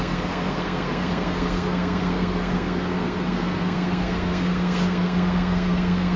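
A steady low hum over an even hiss, the constant drone of a machine such as air conditioning or ventilation, with a faint click about five seconds in.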